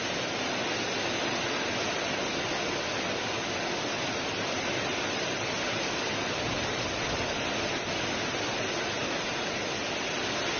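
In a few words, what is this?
rain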